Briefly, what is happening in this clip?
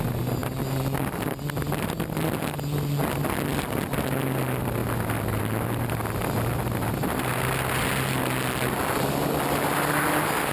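The motors and propellers of a DJI F450 quadcopter, heard from its onboard camera, drone in a steady hum whose pitch wavers slightly as the thrust changes.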